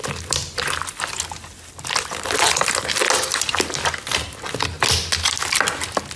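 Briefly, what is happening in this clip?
Hands squishing and kneading a large lump of foam-bead slime, giving dense, irregular crackling and popping clicks.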